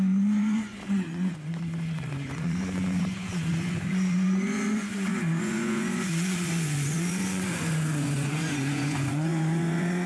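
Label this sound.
race car engine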